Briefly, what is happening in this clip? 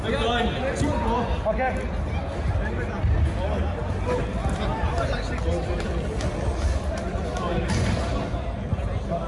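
Five-a-side football in play: players' shouts and calls over a steady background hubbub, with several sharp thuds of the ball being kicked scattered through.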